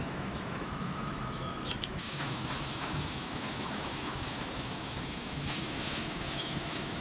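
Gravity-feed compressed-air spray gun hissing as it sprays finish onto a wooden cricket bat. It starts with a couple of clicks about one and a half seconds in, then runs steadily.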